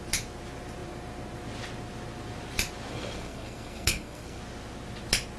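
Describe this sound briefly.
Hair-cutting scissors snipping through hair.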